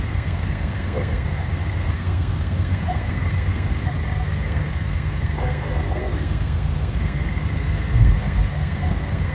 SBG, Cal Xico - Madrugada
Noche de luna llena. Sensación de calma. El perro del vecino se mantiene despierto, gruñiendo de rato a rato. El fondo lo ponen las cigarras y otros insectos nocturnos, que se mezclan con diversos sonidos distantes, apenas discernibles, provenientes de todas direcciones: ladridos, cencerros, aves nocturnas, tráfico, algunas voces...
St Bartomeu del Grau, Spain